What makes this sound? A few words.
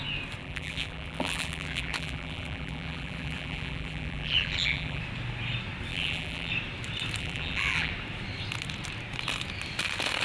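sand crumbling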